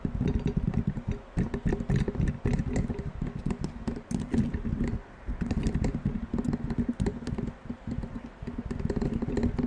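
Rapid, irregular tapping, many dull taps a second, with a short pause about halfway through.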